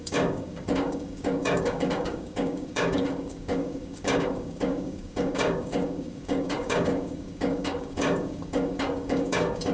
Gembloux, Belgique - Drops
In an underground mine, agressive drops falling on a sheet metal.